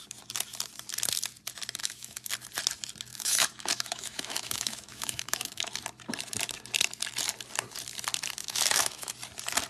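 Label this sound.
card pack wrapper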